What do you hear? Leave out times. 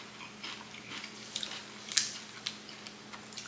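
Flaming Hot Cheetos being bitten and chewed close to the microphone.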